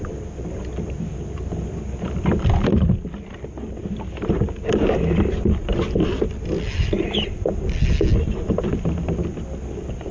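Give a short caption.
Irregular knocks and clicks of fishing gear being handled against a plastic kayak hull, over a low rumble of wind on the microphone.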